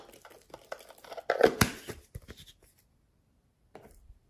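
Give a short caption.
Small plastic containers handled and opened, foam pieces and beads tipped onto glossy slime, giving scattered sharp clicks and taps.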